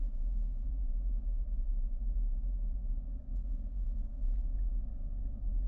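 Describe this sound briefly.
Steady low rumble of a car being driven, engine and road noise with no sharp events.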